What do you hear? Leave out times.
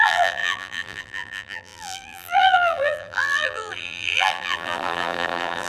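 A girl crying loudly.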